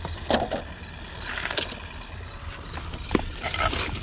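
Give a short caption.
Wind rumbling on the microphone, with a scattered series of short knocks and rustles from a fishing rod and landing net being handled.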